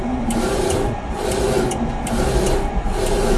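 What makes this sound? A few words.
UV printer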